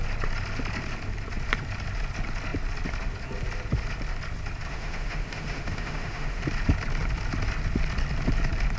Wet, snowy day. A pair of contact microphones and geophone on aqua jump fence.